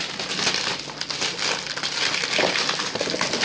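Plastic shrink-wrap crinkling and crackling as it is pulled and handled around a brick of cardboard booster boxes, in an irregular run of crisp little crackles.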